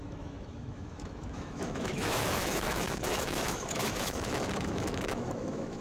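Car driving on a snowy road with a steady low road and engine rumble. About two seconds in, a loud rushing, crackling noise lasts about three seconds as snow engulfs the car and whites out the view, then it drops back to the rumble.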